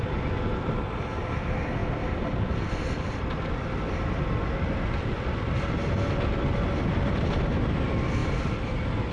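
Motorcycle riding at a steady speed: engine running evenly under a constant rush of wind noise over the microphone.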